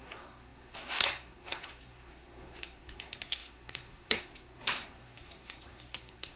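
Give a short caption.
Plastic Lego bricks and plates being handled and snapped together: sharp clicks at irregular intervals, over a faint steady low hum.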